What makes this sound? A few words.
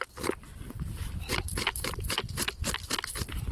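berry scoop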